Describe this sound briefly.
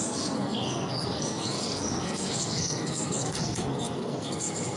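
Small songbirds chirping: a steady run of quick, high chirps and calls over a faint background hiss.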